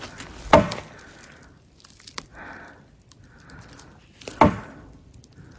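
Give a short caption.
Two loud tree knocks.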